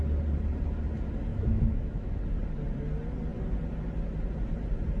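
Steady low road and engine rumble inside a car's cabin as it drives along.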